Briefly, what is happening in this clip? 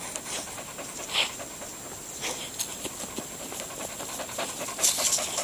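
Standard schnauzer puppy digging in grassy soil, its paws scraping at the dirt in irregular bursts, with a dog panting.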